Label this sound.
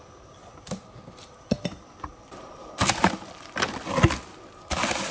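chopping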